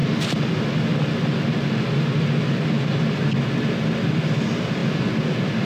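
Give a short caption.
Steady background noise, a low hum under an even hiss, with three faint clicks.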